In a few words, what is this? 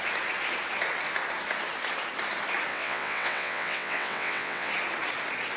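applause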